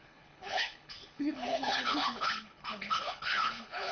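Toddler laughing in a run of repeated bursts, starting about a second in.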